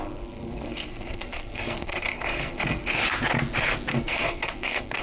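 Scissors cutting through a sheet of paper: a run of short, irregular snips.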